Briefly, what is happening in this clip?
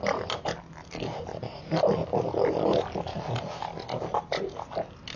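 A French bulldog eating from a bowl: a steady, irregular run of short chewing and mouth smacks.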